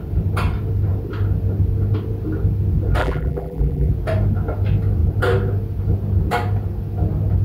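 Miele W1 front-loading washing machine tumbling a load: a steady low motor hum, with sharp clicks and knocks roughly once a second as the laundry drops inside the turning drum.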